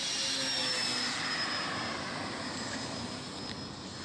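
Electric motor and propeller of a radio-controlled trainer airplane (a 2830-size, 1000 KV brushless motor) passing close by: a whine that drops slightly in pitch, loudest about a second in, then slowly fading as the plane moves away.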